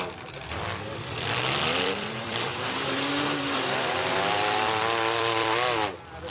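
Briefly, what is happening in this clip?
Several demolition derby cars' engines revving hard, their pitch rising and falling again and again as they accelerate and back off, with sharp bangs of cars crashing into each other scattered through.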